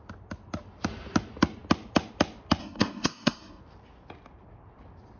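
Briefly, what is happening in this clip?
A farrier's driving hammer striking a horseshoe nail, driving it through a steel shoe into the hoof wall.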